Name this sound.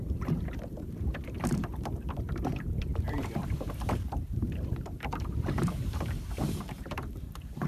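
wind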